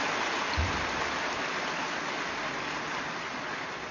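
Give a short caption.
Audience applauding in a large hall, a dense, steady clapping that slowly dies down.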